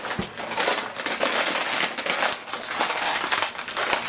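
Crinkling of a foil potato-chip bag being pulled open by hand, a continuous crackle of fine snaps.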